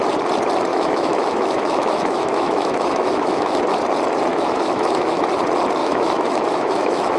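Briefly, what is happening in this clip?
Continuous engine noise of stock cars running laps on an oval track, a dense unbroken wash of sound.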